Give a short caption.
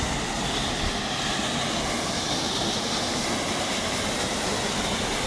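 Small waterfall and stream of water rushing over rock ledges into a pool, a steady even rush.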